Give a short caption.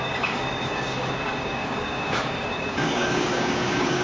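Busy coffee-shop background: a steady machine hum and murmur of indistinct voices, with scattered clinks.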